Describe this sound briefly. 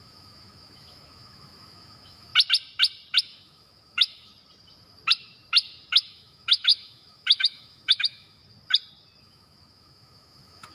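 Caged decoy bulbul (นกดอกแตง) calling: a quick run of about a dozen sharp, loud chirps.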